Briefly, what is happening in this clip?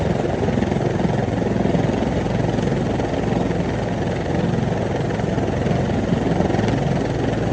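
Fast-flowing floodwater and falling rain: a steady low rushing noise that holds at one level throughout.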